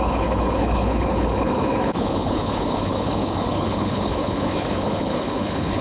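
Power sander running steadily, sanding down epoxy-and-fibreglass deck repairs to level them. The sound dips briefly just under two seconds in, then carries on.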